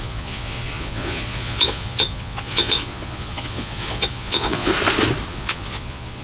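Household clutter being handled and moved: a handful of sharp clicks and knocks of hard objects, the loudest pair about two and a half seconds in, with some rustling in between.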